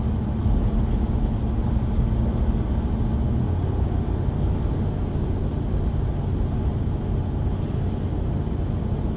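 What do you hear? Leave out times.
2019 Ram 1500's 5.7-litre HEMI V8 with a Mopar cat-back exhaust, heard from inside the cab at highway speed: a steady exhaust drone over road noise.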